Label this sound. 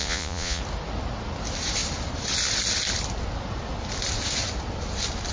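footsteps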